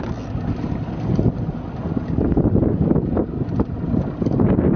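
Wind rumbling on the microphone aboard a small inflatable boat at sea, with scattered short knocks and taps.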